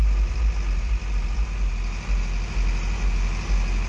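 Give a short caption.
50 kVA diesel generator set running, with a deep, unevenly pulsing low rumble.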